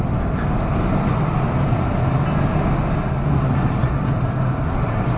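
Yamaha MT-07 motorcycle's parallel-twin engine running at a steady cruise while being ridden, mixed with wind and road noise, with no change in pace.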